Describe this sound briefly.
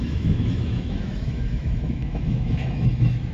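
A freight train passing, heard from inside a car.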